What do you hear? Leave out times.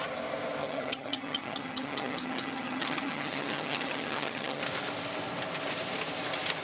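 A metal spoon stirring and knocking against a large metal cooking pot.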